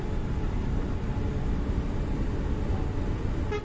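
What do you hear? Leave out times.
Steady road and engine noise inside a vehicle driving at speed.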